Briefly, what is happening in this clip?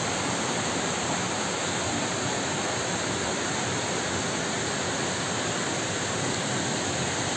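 Steady rushing of muddy floodwater pouring down a street after a cloudburst.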